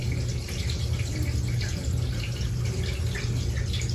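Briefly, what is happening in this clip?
Dry-erase marker drawing on a whiteboard: faint scattered taps and scratches over a steady low hum.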